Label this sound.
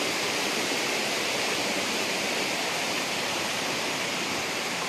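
stream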